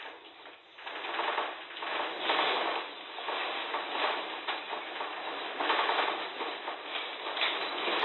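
A room's furniture, fixtures and loose objects rattling and clattering continuously as an earthquake shakes the building. The rattling starts abruptly and grows louder about a second in.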